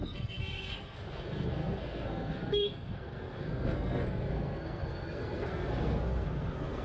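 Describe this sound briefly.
Steady low rumble of a motorcycle riding in traffic, with wind buffeting the microphone.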